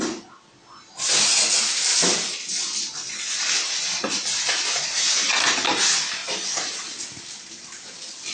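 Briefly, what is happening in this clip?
A thin plastic tube knocking against the side of a plastic jug of water several times.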